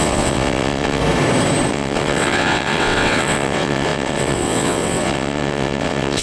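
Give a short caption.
Steady machine-shop din from a robotic machining cell, CNC lathes and Kuka robot arms running, with a few short rising-and-falling whines.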